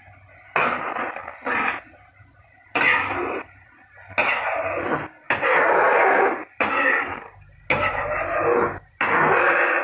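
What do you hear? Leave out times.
A metal ladle stirring and scraping a wok of boiling soy-and-sugar sauce, in irregular strokes with short pauses between them.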